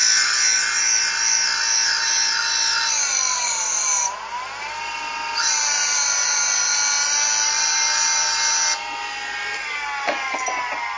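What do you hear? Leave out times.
A Warren & Brown valve refacer's motors whine steadily.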